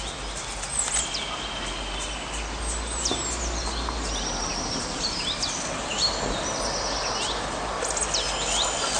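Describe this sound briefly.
Many small birds chirping and singing over a steady outdoor ambience.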